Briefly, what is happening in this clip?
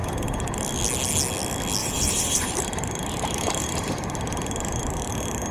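Fishing reel being cranked as a hooked trout is brought in to the net, its gears whirring and clicking in a steady run.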